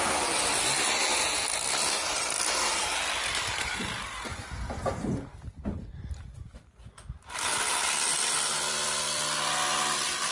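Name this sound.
power tool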